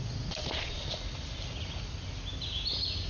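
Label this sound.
air rifle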